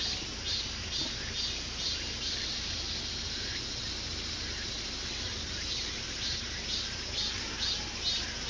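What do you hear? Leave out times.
Cicadas singing in summer woodland: a steady high buzz.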